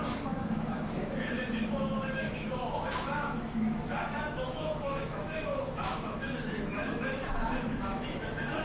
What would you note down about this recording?
Burger shop where they also sell nachos, hot dogs, milkshakes, and stuff like that. You can hear them preparing milkshakes, customers chatting at a nearby table, the cutting of plastic bags to pack the food to go, and the televisions on. I made this recording on june 11th, 2022, at 9:58 p.m. I used a Tascam DR-05X with its built-in microphones. Original Recording: Type: Stereo, Negocio de hamburguesas donde también venden nachos, perros calientes, malteadas y cosas de esas. Se alcanza a escuchar que están preparando malteadas, clientes platicando en una mesa cercana, el corte de bolsas de plástico para empacar la comida para llevar y las televisiones prendidas. Esta grabación la hice el 11 de junio 2022 a las 21:58 horas. Usé un Tascam DR-05X con sus micrófonos incorporados.